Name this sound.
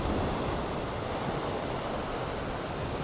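ocean waves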